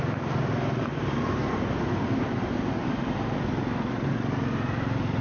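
Steady street traffic: a constant hum of passing motor vehicles' engines, with no single vehicle standing out.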